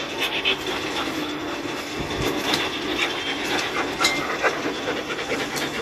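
Doberman pinscher panting quickly and faintly with its mouth open.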